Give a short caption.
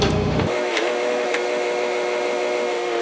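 Yanmar B12 mini excavator's diesel engine running, with frequent clanks and rattles as its rubber tracks turn the machine.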